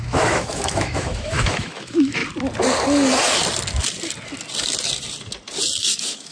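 Rustling and crinkling with scattered short crunches, uneven in loudness, and a brief hum of a voice about two seconds in.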